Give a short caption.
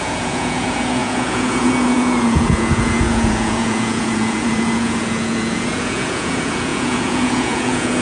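Upright vacuum cleaner running steadily as it is pushed back and forth over carpet, its motor pitch shifting slightly up and down with the strokes. A few short thumps sound at intervals.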